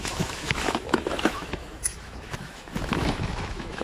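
Handling noise: a plastic game case clicking and knocking as it is packed into a woven plastic shopping bag, with the bag rustling, over a steady low rumble.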